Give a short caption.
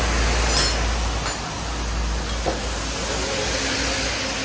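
Steady wash of rain and traffic on a wet road.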